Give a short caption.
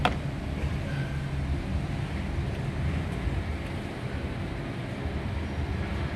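Steady low hum of background machinery.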